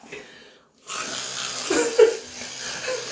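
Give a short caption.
Electric toothbrush buzzing with a steady low hum while someone brushes their teeth, mixed with breathy laughter and short vocal sounds.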